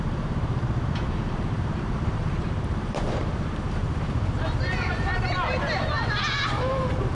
Osaka, near Tennōji Elementary School - basball practice
baseball practice game and harsh pulse of a five line street